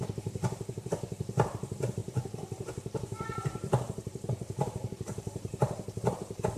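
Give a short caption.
A kitchen knife tapping on a chopping board at an irregular, unhurried pace while fresh herbs are chopped finely, over a steady low hum.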